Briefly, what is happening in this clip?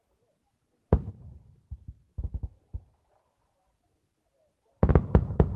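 Aerial firework shells bursting.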